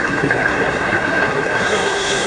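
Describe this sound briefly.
A scuba diver's regulator breathing heard underwater.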